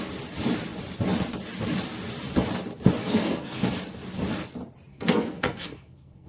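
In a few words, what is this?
plastic cups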